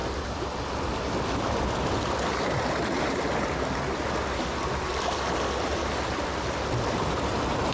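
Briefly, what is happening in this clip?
Small waves washing and splashing against the rocks of a stone jetty, a continuous wash that swells and eases.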